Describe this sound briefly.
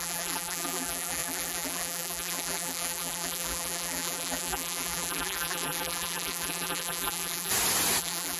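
Small woodland waterfall cascading down steep rock ledges: a steady, even rush of falling water.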